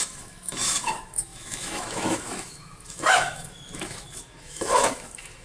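Metal spoon scraping and stirring a thick, sticky jaggery-and-nut mixture against the sides of an aluminium pot, in irregular strokes. The loudest scrapes come about two and a half seconds in and again near five.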